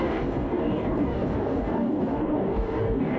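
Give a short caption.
CAF FE-07 steel-wheeled metro train running at speed, heard from inside the driver's cab: a steady, loud rumble of wheels on rail, with a faint steady tone under it and a few light clicks.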